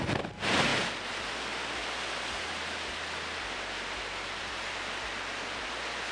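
Quarry blast: two sharp bangs about a second apart, then a steady rushing noise.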